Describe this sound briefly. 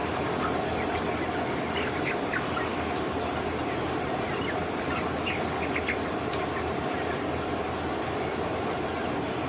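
A large flock of 22-day-old broiler chickens cheeping over a loud, steady mechanical drone inside the broiler shed.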